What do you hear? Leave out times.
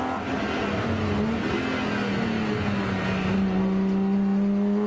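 BMW M3 race car's engine heard from inside the cabin under racing load, its pitch climbing steadily as it accelerates and dipping as it slows for the corners, several times over.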